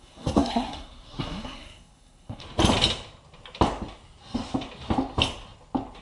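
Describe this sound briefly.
Bare aluminium two-stroke crankcase halves of a Rotax 951 being handled and repositioned on a wooden workbench: a string of irregular knocks and clunks.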